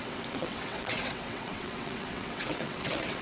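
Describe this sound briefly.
Plastic bags and cardboard packing being handled: irregular crinkles, rustles and light clicks.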